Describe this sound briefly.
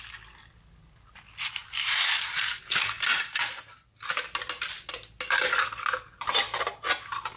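A plastic storage case handled, opened and closed, with loose sequins and small plastic beads rattling inside it in a series of irregular bursts.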